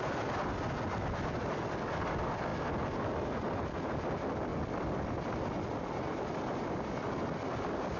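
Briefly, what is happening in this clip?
Speedboat under way at speed: its Yamaha outboard motor running steadily under the rush of water and spray from the wake, with wind buffeting the microphone.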